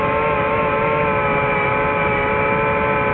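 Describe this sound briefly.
DJI FPV drone's motors and propellers whining steadily.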